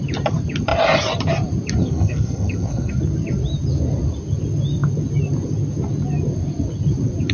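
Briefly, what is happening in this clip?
Rural morning ambience: a steady high-pitched insect drone with many scattered short bird chirps and a few louder calls over a low background rumble.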